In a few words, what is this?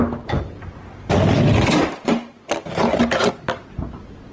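cutlery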